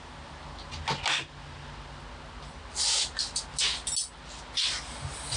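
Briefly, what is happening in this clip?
Metal bonsai tools clinking and clattering against a wooden tray as they are picked up and set down one by one, in a string of sharp separate clinks.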